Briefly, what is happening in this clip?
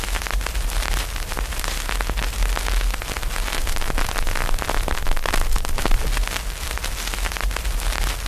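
Fingers rubbing and scratching the faux-fur cover of a homemade binaural microphone right at the capsule.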